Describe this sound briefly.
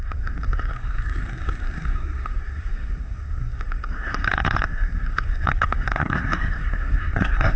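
Utility vehicles driving through shallow water: engines running and rising and falling in pitch, with water splashing and wind buffeting the microphone.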